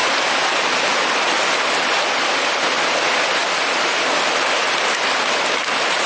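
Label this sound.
water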